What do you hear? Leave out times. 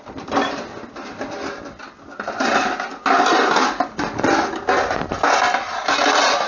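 Kitchenware clattering as it is rummaged through and lifted out of a cabinet.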